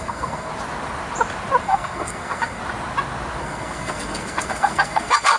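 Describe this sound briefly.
A flock of chickens clucking.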